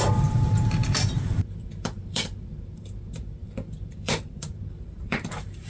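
A few faint, sharp clicks spaced one to two seconds apart in a quiet small room, after a hiss that fades away and cuts off about one and a half seconds in.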